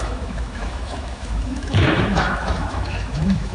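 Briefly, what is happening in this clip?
A football being kicked and struck hard, heard as sharp echoing thuds.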